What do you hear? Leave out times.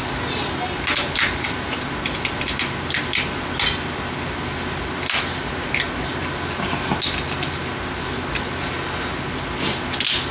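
Close-miked eating noises from a seafood mukbang: about a dozen scattered sharp clicks and smacks of chewing and handling crab and lobster, irregularly spaced.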